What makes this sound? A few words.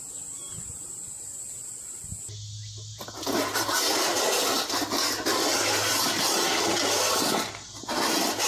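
food bowl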